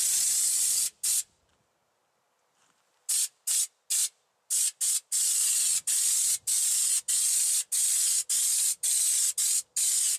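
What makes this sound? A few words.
spray gun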